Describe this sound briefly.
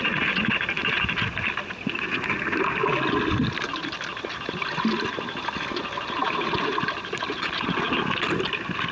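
Water sloshing and gurgling around a submerged camera, heard muffled through its housing, with scattered small clicks.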